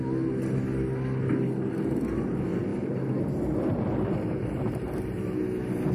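Soundtrack of a building light-projection show played loud over speakers: a low droning soundscape of held tones that shift slowly.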